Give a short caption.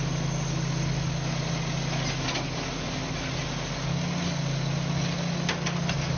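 Automated side-loading garbage truck running, its engine revving up and down in long rising and falling sweeps as the hydraulic arm grabs, lifts and empties a wheeled cart, with knocks and clatter from the arm and cart.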